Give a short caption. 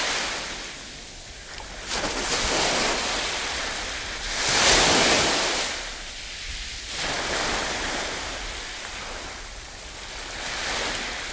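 Ocean waves breaking on the shore.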